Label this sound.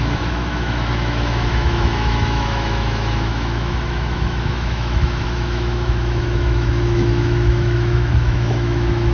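excavator engine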